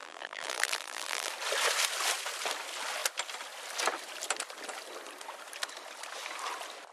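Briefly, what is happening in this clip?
Sea water rushing and splashing along the hull of a sailboat under way, with a few sharp clicks.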